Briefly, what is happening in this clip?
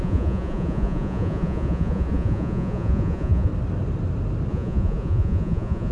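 Jet airliner's engines at takeoff thrust, heard from inside the cabin as a loud, steady, low noise through the takeoff roll and lift-off.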